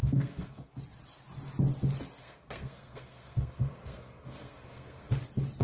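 Hands working a wet, sticky picarones dough of flour, mashed sweet potato and squash in a bowl, with irregular soft slaps, some louder than others.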